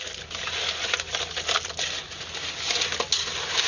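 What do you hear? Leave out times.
Small crabs being stirred and scrubbed by hand in a little water in a steel basin: a continuous clatter of shells clicking and scraping against each other and the metal.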